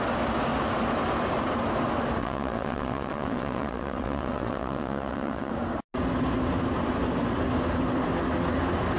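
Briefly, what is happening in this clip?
Montreal Metro rubber-tyred train pulling away and running through the tunnel.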